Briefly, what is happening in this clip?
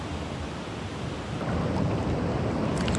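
Steady rush of a clear mountain torrent flowing over boulders and stones.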